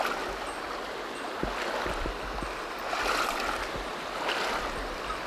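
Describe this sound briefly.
Creek water rushing steadily through corrugated metal culverts and over a shallow gravel riffle.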